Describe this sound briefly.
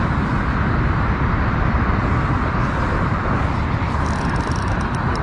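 Steady wind noise on the microphone.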